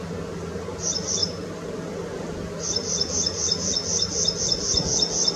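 High-pitched insect chirping: a short burst of a few chirps about a second in, then a long, even run of rapid chirps, about five a second, from about halfway through.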